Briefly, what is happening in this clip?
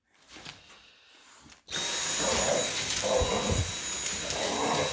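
An English bulldog barking repeatedly at a cordless stick vacuum.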